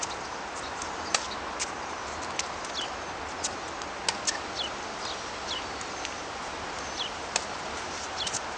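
Distant tennis ball strikes on racquets, sharp clicks every second or two, with birds chirping in short downward-sliding notes over a steady outdoor background noise.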